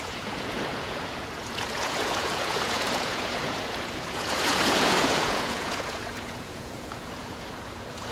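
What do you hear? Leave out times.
Small waves washing onto the river shore.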